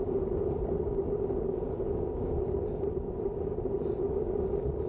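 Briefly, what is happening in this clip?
Steady wind and road noise on an action camera's microphone from a road bike riding at about 30 km/h.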